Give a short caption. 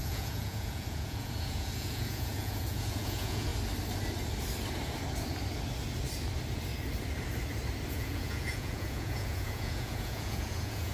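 Mixed freight train cars, including covered hoppers, boxcars and steel coil cars, rolling past at speed.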